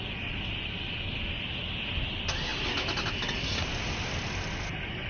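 A vehicle engine cranks for about two and a half seconds, starting roughly two seconds in, then catches and settles into a low idle.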